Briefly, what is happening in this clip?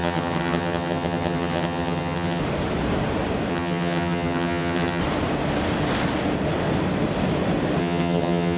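A CSX freight train of autorack and covered hopper cars rolling across a steel girder bridge overhead: a steady, loud rumble of wheels on rail with clatter.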